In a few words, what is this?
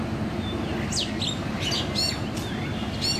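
bird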